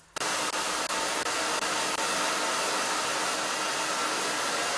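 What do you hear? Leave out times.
Handheld hair dryer blowing hair.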